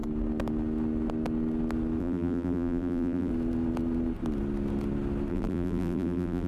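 Motorcycle engine running at a steady pitch under way. A short rising whine sounds at the very start, and the engine pitch drops a little about four seconds in, then holds steady again.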